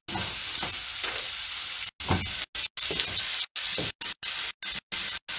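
Shell-on shrimp sizzling steadily in a hot ridged grill pan just off the burner, with a few light knocks of the pan. The sound cuts out briefly several times in audio dropouts.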